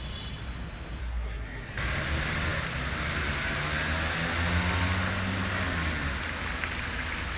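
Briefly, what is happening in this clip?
Low outdoor rumble of distant traffic.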